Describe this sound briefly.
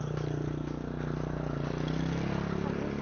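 A motorcycle passes close by, its engine getting louder and its note falling as it goes past.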